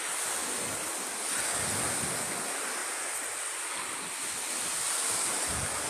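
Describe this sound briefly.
Sea surf washing onto the beach.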